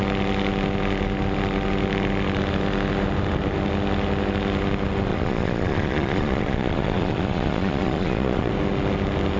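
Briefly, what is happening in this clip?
Helicopter in flight: a steady drone of engine and rotors, with a fixed hum of several tones over a heavy rushing noise.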